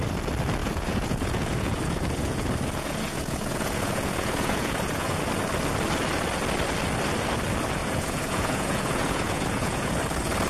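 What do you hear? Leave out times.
Eurocopter Ecureuil helicopter in flight, heard from inside the cabin: a steady rush of turbine and main-rotor noise with a faint steady whine.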